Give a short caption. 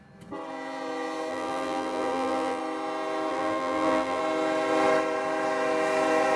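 A freight train's cars rolling past with a low rumble that fades away.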